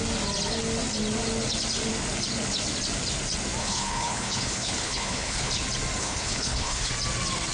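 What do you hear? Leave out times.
Outdoor pond ambience.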